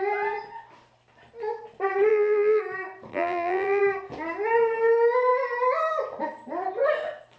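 A dog making a run of drawn-out, wavering howl-whines, about five in a row, each around a second long, several sliding upward in pitch at the end.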